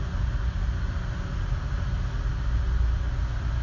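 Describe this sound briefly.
Steady low rumble aboard a car ferry under way, the ship's engines and hull noise running evenly without change.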